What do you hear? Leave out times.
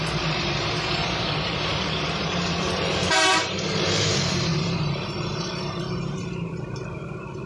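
Heavily loaded trucks passing on a rain-soaked road.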